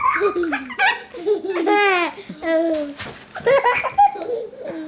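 A small child laughing in repeated high-pitched bursts, with a thump right at the start.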